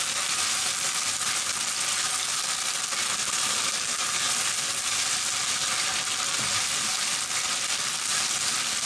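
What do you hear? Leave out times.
Sliced onions and ginger-garlic paste sizzling steadily in hot oil in a non-stick pan while a silicone spatula stirs them. They are being fried down until the raw smell of ginger and garlic goes.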